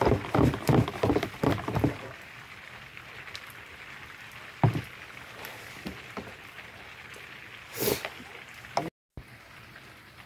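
A traditional hand-churn: a wooden stick spun back and forth by a rope in a plastic jar of milky liquid, splashing in a quick rhythm of about three strokes a second. The churning stops about one and a half seconds in, and a few soft knocks follow.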